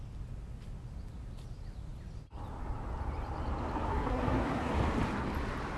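A car passing on the road, its noise swelling to a peak about four and a half seconds in and then easing off as it moves away. Before it, a quieter stretch of faint outdoor sound.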